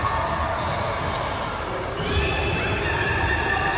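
Basketball bouncing on a gym court during a game, over steady hall background noise, with a few thin high squeaks from about two seconds in.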